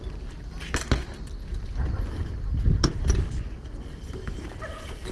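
BMX bikes rolling over paving stones with a low rumble of tyres and wind on the microphone, broken by several sharp knocks and clatters of the bikes, the loudest near the end.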